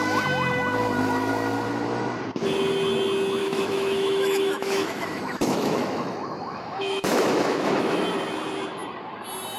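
Emergency vehicle siren, moving from fast up-and-down sweeps into steady held tones, with two sharp bangs of fireworks about five and a half and seven seconds in, the second the loudest.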